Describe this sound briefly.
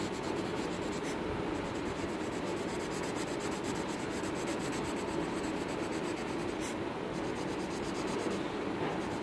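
Graphite pencil scratching and rubbing on paper, shading in a drawing with steady strokes.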